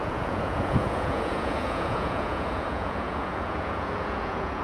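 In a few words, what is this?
train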